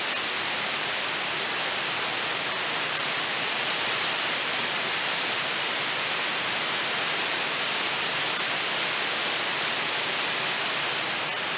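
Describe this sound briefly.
Heavy rain pouring down in a steady, dense hiss that neither builds nor lets up.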